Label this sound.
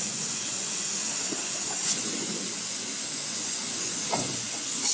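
garden hose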